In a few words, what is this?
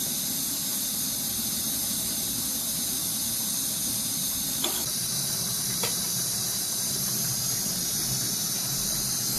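boiling water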